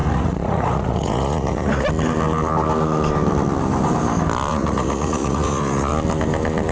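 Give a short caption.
Yamaha XT single-cylinder motorcycle engine with an open exhaust, heard from the rider's seat.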